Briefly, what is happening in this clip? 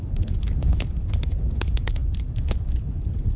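Wood fire crackling in a fireplace: irregular pops and snaps over a low rumble.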